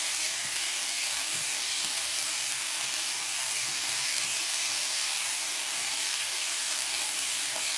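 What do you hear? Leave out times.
Ribs sizzling steadily as they sear in oil in a skillet, with a few light clicks of tongs turning the pieces.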